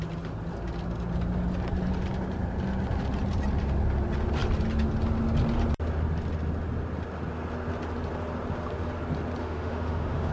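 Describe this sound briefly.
Motorhome engine and road noise heard from inside the cab while driving, a heavy low rumble under a steady engine note.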